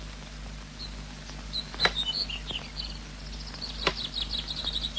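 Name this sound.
digging tool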